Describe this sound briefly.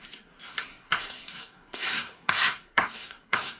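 Kitchen knife cutting soft butter into pieces.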